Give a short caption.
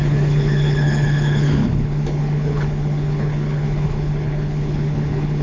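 A pushback tug's engine winds down to a steady idle.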